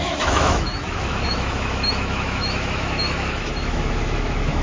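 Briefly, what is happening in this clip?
Ignition key handled and turned in a Tata 2518 tipper truck's cab, with scattered clicks and a light repeating tick.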